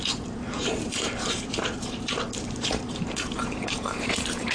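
A person chewing a mouthful of Chicago-style pizza, with irregular mouth clicks and smacks a few times a second.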